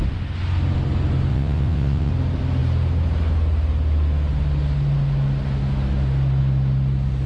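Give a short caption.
Wind buffeting the microphone over the rush of water along the hull of a Sea Ray 480 Sedan Bridge cruising at speed, with the low drone of its twin engines underneath.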